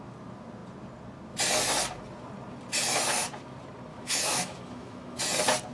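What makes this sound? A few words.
spray can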